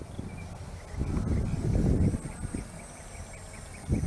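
Wind buffeting the microphone in gusts, louder in the middle.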